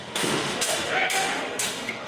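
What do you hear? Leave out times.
A rapid flurry of longsword strikes.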